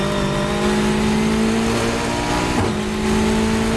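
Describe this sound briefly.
Caterham 420R's Ford Duratec 2.0-litre four-cylinder engine at racing speed, heard on board. Its note rises under acceleration and drops sharply at each gear change and braking point, over a steady rush of wind.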